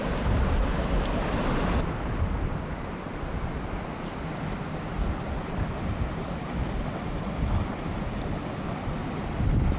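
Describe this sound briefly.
Wind buffeting the microphone over a steady rushing hiss of water.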